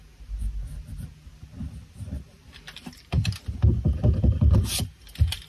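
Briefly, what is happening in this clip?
Pencil drawing on sketchbook paper: short, scratchy strokes in quick succession.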